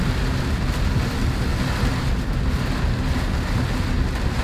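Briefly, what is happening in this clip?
Rain falling on a Chevrolet Spark's roof and windshield, heard from inside the moving car's cabin over its steady engine and road noise.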